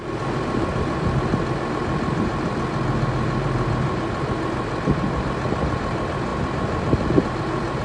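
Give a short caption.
Tractor diesel engines idling steadily.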